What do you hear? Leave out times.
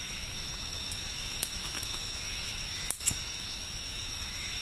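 Forest insects trilling steadily in several high-pitched tones, with a few sharp clicks scattered through.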